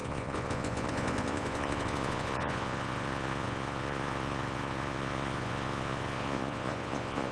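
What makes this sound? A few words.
lawn mower engine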